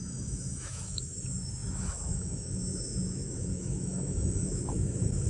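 Steady high-pitched chorus of forest insects, over a continuous low rumble.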